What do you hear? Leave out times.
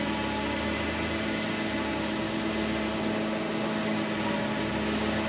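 Claas Jaguar 960 forage harvester and the tractor running alongside it, working steadily while chopping: a dense, steady engine drone with several held tones.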